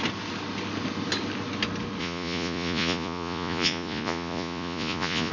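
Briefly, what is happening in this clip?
Espresso-making at a Fracino commercial espresso machine: short clicks and knocks of the portafilter, tamper and cups on the wooden counter over the machine's steady hum, with an espresso shot being pulled.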